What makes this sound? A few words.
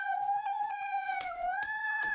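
dog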